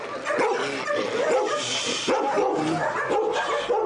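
Many shelter dogs barking and yipping at once, a dense, continuous chorus of overlapping barks.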